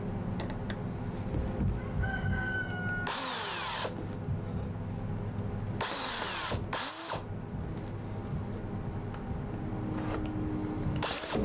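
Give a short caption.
Power drill running in bursts while driving screws into plywood bracing.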